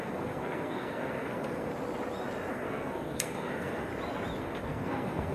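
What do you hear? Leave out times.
Steady outdoor background noise.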